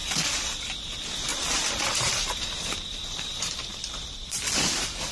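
Dry leaves and brush rustling and crackling as someone works through the forest floor by hand, with a few sharp snaps of twigs: one right at the start, one under half a second in, one near the end. A steady high insect drone runs underneath.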